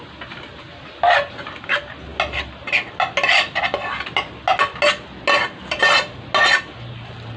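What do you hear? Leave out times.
Frying pan clinking and scraping against a metal dish as rice is emptied out of it.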